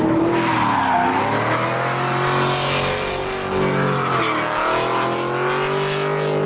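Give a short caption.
Drift car's engine revving hard, its note swinging down and back up several times, with tyres squealing and skidding through the slide.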